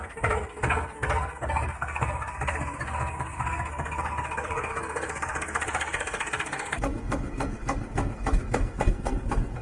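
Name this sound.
tractor engine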